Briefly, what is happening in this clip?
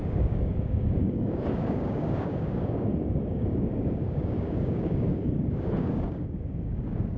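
Heavy wind buffeting on the microphone of a camera carried while riding, a steady loud rumble with several brief surges of hiss.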